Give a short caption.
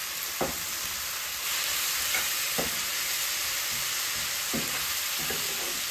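Chopped onions and ground spices sizzling in a non-stick pan, stirred with a wooden spatula that scrapes and taps against the pan.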